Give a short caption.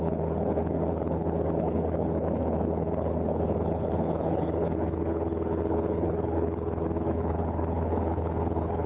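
Cessna 172's piston engine and propeller in steady cruise, heard from inside the cabin as a constant droning hum that holds one pitch throughout.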